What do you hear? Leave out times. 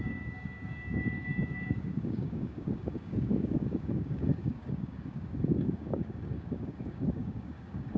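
Tri-Rail commuter train approaching and passing, its horn sounding four blasts, long, long, short, long, the standard grade-crossing signal.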